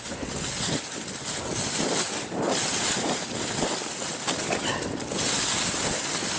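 Mountain bike (Mongoose Tyax) rolling fast over a dirt track strewn with dry leaves: tyre noise on the dirt with constant small rattles and knocks from the bike over the bumps. Wind rushes over the action-camera microphone, swelling twice.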